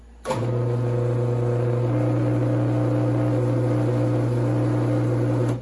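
Benchtop milling machine's electric spindle motor switched on, running with a strong steady hum for about five seconds, then switched off.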